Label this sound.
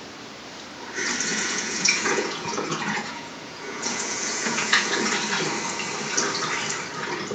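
toilet fill valve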